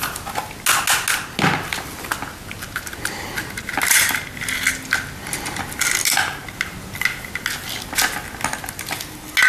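Hands taking apart the plastic case of an X-10 appliance module with a screwdriver: irregular clicks, scrapes and knocks of plastic and small screws, the sharpest about three and a half seconds in and again near the end.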